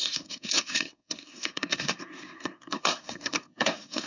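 Plastic DVD case being handled: a run of small clicks and scrapes, with two sharper clicks near the end.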